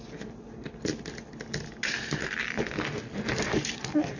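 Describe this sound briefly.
Tangled jewelry, a beaded necklace among it, clinking and jangling as it is pulled apart by hand.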